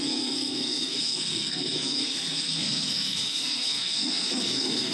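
Steady chorus of chirping insects, a continuous high trill, with a lower, uneven sound underneath.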